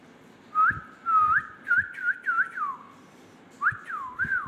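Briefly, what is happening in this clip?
Indian ringneck parakeet whistling two quick runs of clear up-and-down notes.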